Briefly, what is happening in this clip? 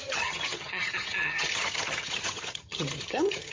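A plastic mailer bag crinkling and rustling as it is opened by hand and a cellophane-wrapped pack is pulled out of it.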